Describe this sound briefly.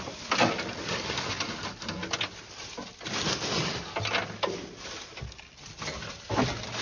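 Irregular rustling, scraping and light knocks of hands working through debris and parts.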